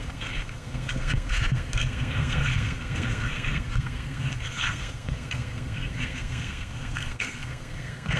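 A steel spade scraping and chopping into wet, muddy trail soil, with a few sharp knocks in the first half. Under it runs a steady low rumble of wind on the microphone.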